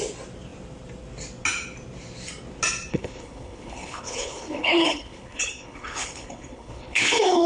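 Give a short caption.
A baby's short, scattered vocal sounds.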